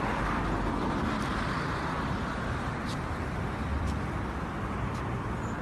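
Steady outdoor background noise with a low rumble and a few faint clicks.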